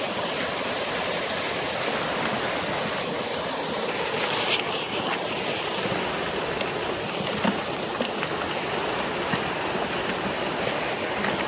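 Steady rush of water pouring from inlet spouts into concrete trout raceways, with a couple of brief sharp knocks or splashes about four and a half and seven and a half seconds in.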